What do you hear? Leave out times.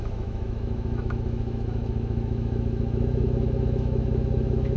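Toyota FJ Cruiser's 4.0-litre V6 idling through a custom aftermarket exhaust.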